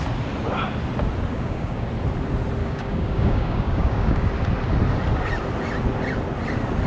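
Wind buffeting the microphone, with choppy salt water lapping around a kayak.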